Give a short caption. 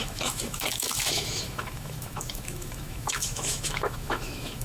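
Close-miked eating: biting and chewing the grilled head of a sea bream, with many separate crunches and clicks scattered through it.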